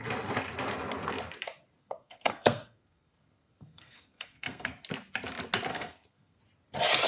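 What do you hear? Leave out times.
Playmobil RC train running on plastic track, its motor and wheels clattering. It stops and starts several times.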